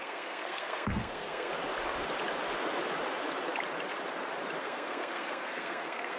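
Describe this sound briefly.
Open canoe running easy riffles.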